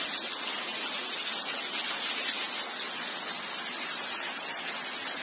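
Steady rain falling on a hail-covered street: an even hiss without distinct hailstone impacts.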